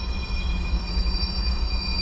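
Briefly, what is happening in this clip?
Freight train's steel wheels squealing against the rail as it rounds a tight curve.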